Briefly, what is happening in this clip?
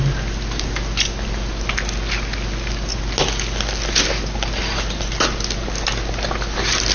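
Scattered sharp clicks and light crinkling and rustling as food, wrappers and utensils are handled.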